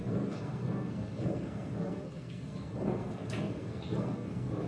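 A steady low rumble with a few light clicks and taps as fish is rubbed by hand with salt and turmeric on a steel plate.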